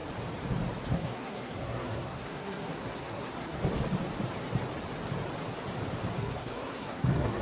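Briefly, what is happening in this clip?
Steady rain falling, a constant hiss.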